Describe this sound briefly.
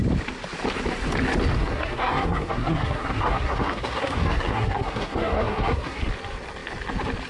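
Wind buffeting the camera microphone as an Ibis mountain bike rolls down a rocky dirt trail, with tyres crunching over gravel and many short clicks and knocks from the bike jolting over rocks.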